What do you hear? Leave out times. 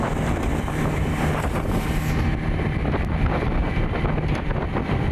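Speedboat under way at speed: a steady engine drone under heavy wind buffeting on the microphone and water rushing past the hull.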